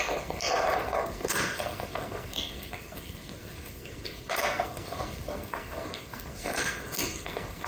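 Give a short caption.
Cats eating dry food from a bowl: irregular crunching and clicking of chewing, in short scattered bursts.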